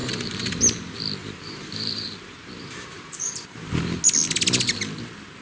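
Hummingbird wings humming close by as birds hover at a feeder, with short high squeaky chip calls. About four seconds in there is a louder burst of fast chattering.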